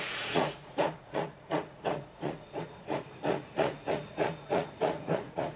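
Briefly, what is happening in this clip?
Queensland Rail C17 class 4-8-0 steam locomotive starting a train: exhaust chuffs that quicken steadily as it gathers speed.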